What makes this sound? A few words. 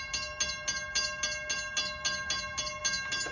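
crossing bell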